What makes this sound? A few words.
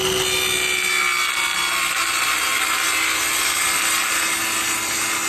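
circular saw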